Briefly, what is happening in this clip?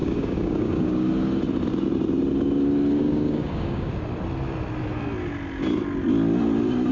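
Honda CR250R two-stroke dirt bike with an aftermarket pipe, ridden hard, its single-cylinder engine revving up and down with the throttle throughout.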